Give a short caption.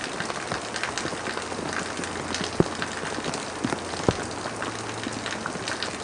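Heavy rain downpour falling steadily on paving and foliage, with many sharp drop strikes standing out close by.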